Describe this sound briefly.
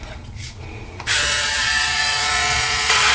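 Braun Series 6 electric shaver: a few light clicks while it is handled.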